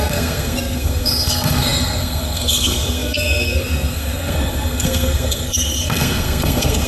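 Volleyball rally in a sports hall: several sharp hits of the ball on players' forearms and hands, with short high squeaks of sneakers on the court floor and a player calling out near the start. A steady low hum of the hall runs underneath.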